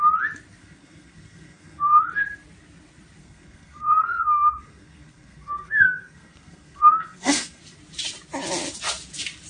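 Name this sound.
whistling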